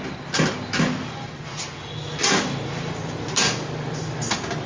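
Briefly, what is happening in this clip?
Uncooked prawn crackers being laid one by one onto a metal oven tray: a string of sharp, irregular clacks and taps, about seven in all.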